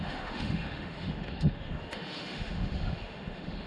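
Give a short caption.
Wind buffeting the microphone in an uneven low rumble, with a few sharp clicks scattered through it.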